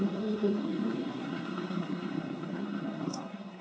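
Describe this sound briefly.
Yamaha RX 135 two-stroke single-cylinder motorcycle engine running at low speed as the bike pulls in and stops.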